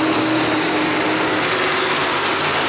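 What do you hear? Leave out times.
Turbocharged International Harvester diesel pulling tractor running flat out under heavy load as it drags a weight-transfer sled, the engine note sagging and rising as it pulls.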